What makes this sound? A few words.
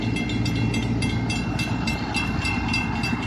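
diesel locomotive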